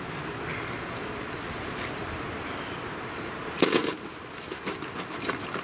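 A bag of roasted peanuts crinkling as it is pulled out of a cloth sack and handled. One loud rustle comes about four seconds in, followed by light scattered crinkles.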